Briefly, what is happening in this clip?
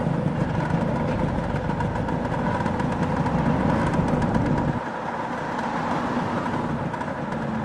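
Motor scooter engine running under way.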